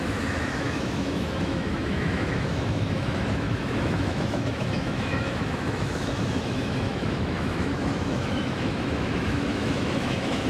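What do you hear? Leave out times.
Double-stack container train rolling past: a steady rumble and clatter of the well cars' wheels on the rails.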